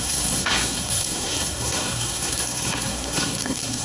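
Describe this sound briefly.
Freshwater eel pieces sizzling steadily on a char-grill's wire mesh, with scattered sharp pops.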